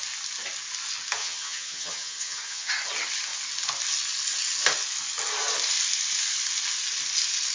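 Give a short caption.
Eggs and cluster beans sizzling in a nonstick frying pan, a steady hiss, while a steel spoon stirs and scrambles them. Irregular scrapes and taps of the spoon against the pan come through the sizzle.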